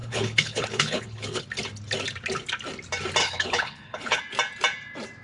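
Knife scraping the scales off a white perch held under water in a stainless steel bowl: quick, repeated scraping strokes, several a second, with water sloshing in the bowl. The fish is scaled under water so the scales don't fly about.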